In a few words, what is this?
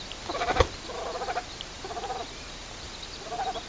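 duck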